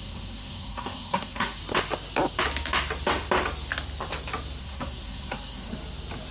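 A quick, irregular run of sharp clicks and knocks, loudest around the middle, as a person crouched at the floor handles things close by. A steady high insect hiss runs underneath.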